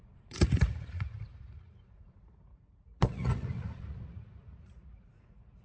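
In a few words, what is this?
fireworks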